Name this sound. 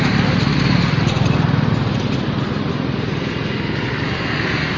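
vehicle engine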